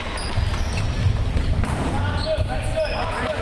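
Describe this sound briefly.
Floor hockey in a gymnasium: sticks clacking and the ball knocking on the wooden floor, with players shouting, all echoing in the hall.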